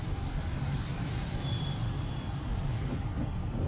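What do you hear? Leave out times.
Steady, loud low rumble of a moving vehicle riding through traffic, with wind buffeting the microphone.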